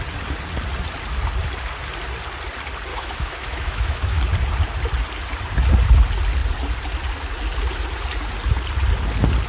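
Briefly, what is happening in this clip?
Shallow, fast-flowing stream rushing over stones in a steady hiss.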